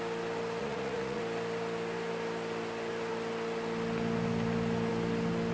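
Steady low electrical hum made of several held tones, unchanging throughout.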